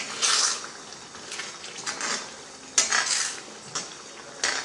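Steel slotted ladle scraping and stirring thick ground mint paste frying in oil in a cast-iron kadai, about one stroke a second.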